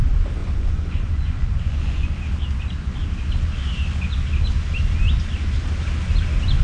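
Birds chirping in short high calls, clustered through the middle, over a steady low outdoor rumble.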